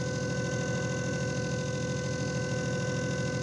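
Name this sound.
disc repair machine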